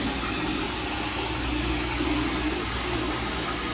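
Water spraying from a handheld shower head into a plastic bucket as it fills, some of the spray hitting the tiled floor: a steady rushing hiss.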